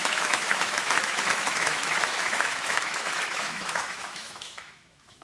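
Audience clapping, dense and steady for about four seconds, then dying away about four and a half seconds in.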